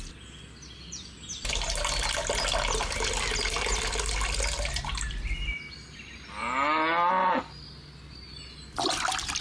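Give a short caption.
Water poured from a small plastic cup onto a miniature diorama's sand and seed beds, with several spells of splashing and trickling and clusters of small clicks and taps.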